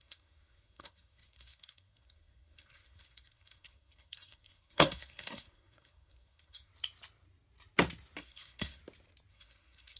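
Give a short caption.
Beyblade Burst spinning tops in a plastic stadium: a few scattered clicks and knocks.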